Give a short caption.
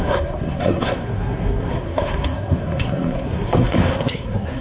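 Potting soil being filled in and pots handled while a seedling is transplanted, with a few knocks.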